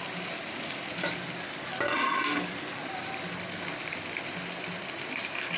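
Chicken 65 pieces deep-frying in sesame oil in a small pan: a steady bubbling sizzle, with one brief louder burst about two seconds in.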